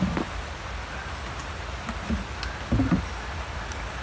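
Clothes and plastic laundry items being handled: a sharp click at the start, then short knocks and rustles just after it and again about three seconds in, over a steady low rumble.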